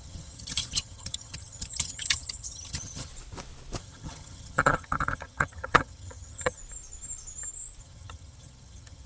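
Small wood fire crackling in a Dakota fire hole: scattered sharp pops and clicks, then a louder rustle and shuffle over dry ground litter about four and a half seconds in. Two faint high chirps come in the background.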